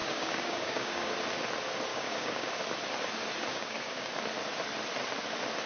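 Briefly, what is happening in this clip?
Rain pouring steadily, an even hiss with no break.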